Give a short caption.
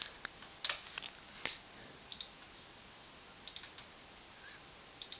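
Computer mouse clicking, about a dozen sharp clicks, some single and some in quick pairs, spaced irregularly.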